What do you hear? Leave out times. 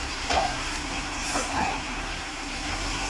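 Mack front-loader garbage truck.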